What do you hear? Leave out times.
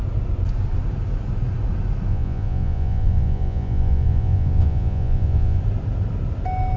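Vehicle driving, heard from inside the cabin.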